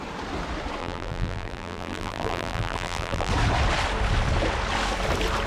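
Sea water rushing and splashing along a sailboat's hull as it sails, growing louder about halfway in, with wind on the microphone.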